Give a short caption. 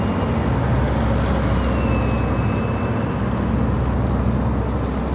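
Steady low drone of a roll-on/roll-off cargo ship's engines across the water.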